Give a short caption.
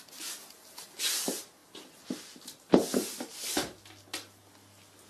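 Two cats scuffling on a wooden floor: scrabbling and rustling in short rushes, with a few knocks and thumps.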